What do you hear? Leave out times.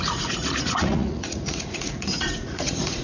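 Irregular clinks and taps of kitchen utensils against a saucepan and dishes.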